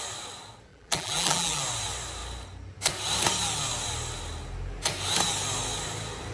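Vectra starter motor on a bench test, switched on by jumper leads about every two seconds. Each time it starts with a sharp click, spins up and winds down with falling pitch. It engages each time, the normal behaviour the mechanic is checking for while testing for a bad contact at a loose terminal screw.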